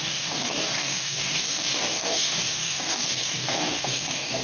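Pork and vegetables sizzling in a metal kadai while a wooden spatula stirs them, a steady hiss with irregular scraping and tossing strokes. They are dry-frying without added water.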